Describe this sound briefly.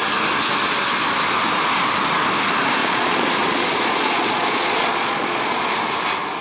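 Boeing 737-800 jet engines on landing approach.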